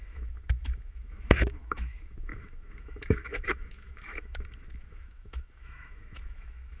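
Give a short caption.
Ice tools striking and chopping into soft, wet, snow-covered ice, a run of irregular sharp knocks.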